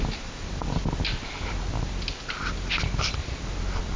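Black German shepherd making short snuffling sounds close to the microphone, with a few soft knocks.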